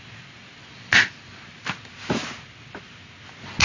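A high five: two hands slap together once with a sharp crack about a second in. A few faint knocks and rustles follow, and another sharp slap comes just before the end.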